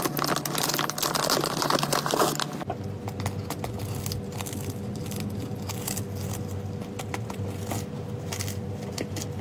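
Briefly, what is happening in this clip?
Plastic pet-treat pouch crinkling and rustling as it is handled and tipped over a plastic storage container, in two long stretches. Between them comes a quieter spell of faint clicks and crunches as the cat chews a freeze-dried treat.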